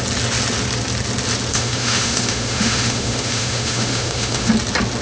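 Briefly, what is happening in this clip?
Fried rice sizzling in a frying pan while being stirred and turned with a wooden spatula and a metal spoon.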